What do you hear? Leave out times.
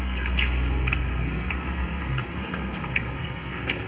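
People eating by hand from steel plates: rice and meat being handled and chewed, with a few sharp clicks of dishes and glasses.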